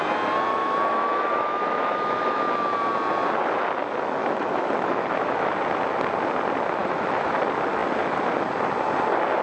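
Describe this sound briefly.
Brushless electric motor and propeller of a Skywalker FPV plane, heard from its onboard camera: a steady whine over rushing air.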